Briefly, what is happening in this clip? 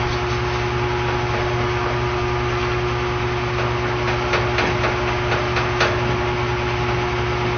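Steady mechanical hum and hiss, like a running electric fan.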